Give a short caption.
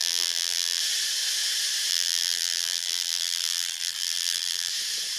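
A loud, steady high-pitched hiss that does not change, with faint scattered rustles and knocks underneath.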